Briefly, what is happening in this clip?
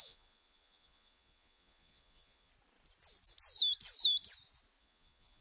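Coal tit singing.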